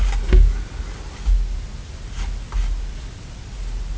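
Paper card and thread being handled during hand-stitching: a few faint soft taps and rustles as the needle and thread pass through the pierced card, the sharpest about half a second in, over low bumps.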